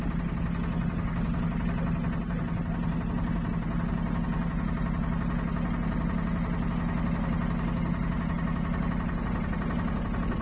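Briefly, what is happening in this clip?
Motorboat engine running steadily at a constant pitch, heard from on board.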